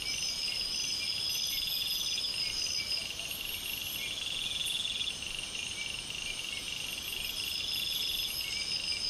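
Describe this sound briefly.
Night insects such as crickets chirping in steady, evenly repeating high-pitched pulses.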